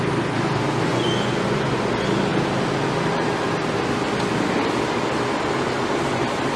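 Steady rushing background noise of a classroom, with a faint low hum underneath.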